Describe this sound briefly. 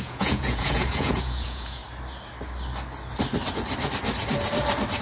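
Hand saw cutting through a walnut stump to cut it back before grafting, stroke after stroke.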